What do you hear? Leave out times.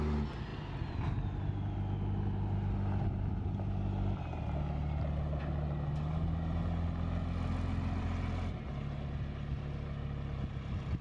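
International DT466 inline-six diesel engine of a 1996 International 4900 truck running under way, its pitch stepping up and down several times as the automatic transmission shifts.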